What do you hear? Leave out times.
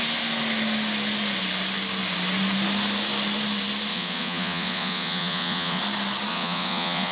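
Turbocharged diesel engine of a limited pro stock pulling tractor at full throttle while it drags the sled, a loud steady high-revving drone.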